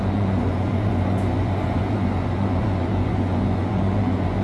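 Steady low electrical hum of commercial kitchen appliances, with a faint tick once.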